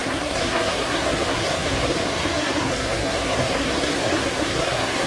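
Steady wash of ocean surf: an even, unbroken noise of breaking waves with no single crash standing out.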